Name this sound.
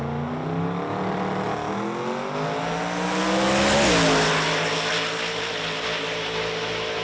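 car engine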